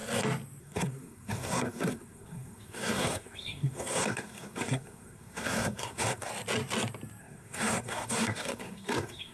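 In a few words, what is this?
knife cutting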